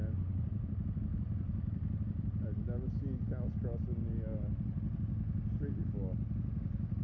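Motorcycle and trike engines idling in a stopped group ride, a loud, steady low drone. Indistinct voices come and go over it.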